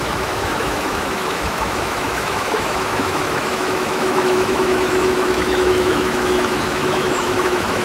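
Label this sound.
stream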